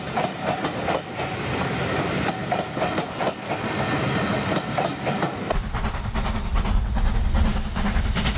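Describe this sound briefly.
BR Standard Class 4 2-6-4 tank locomotive 80097 working a train: rapid, steady exhaust beats with steam hiss, and coaches clattering over the rail joints.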